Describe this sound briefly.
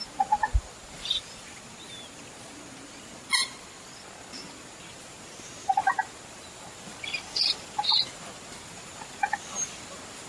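Common gallinule (American moorhen) calling: short clucking notes, often in quick pairs and threes, scattered through.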